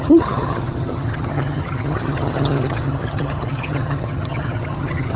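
Steady low rumble of wind and water at the shoreline. Over it come faint small clicks as fingers work a lure's hook out of a white perch's mouth, and one short rising squeak about a third of a second in.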